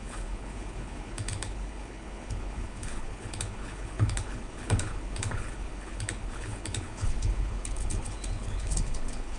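Computer keyboard typing: scattered key clicks in short irregular bursts, over a low steady background hum.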